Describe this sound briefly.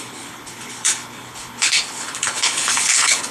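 Stiff paper cones rustling and crinkling as they are handled and pressed into place by hand.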